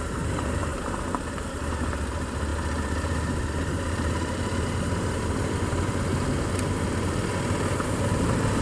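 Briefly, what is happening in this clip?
Touring motorcycle's engine running steadily at low road speed on a gravel track, mixed with wind and road noise.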